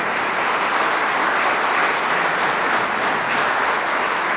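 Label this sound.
applause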